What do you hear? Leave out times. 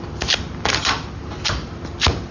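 Two-part body filler being spread onto a repaired tractor body panel with a spreader in quick short strokes.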